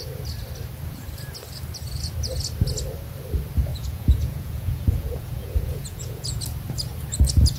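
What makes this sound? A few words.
bird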